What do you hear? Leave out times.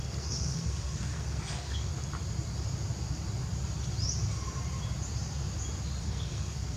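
Outdoor tree-canopy ambience: a steady low rumble under a constant high insect drone.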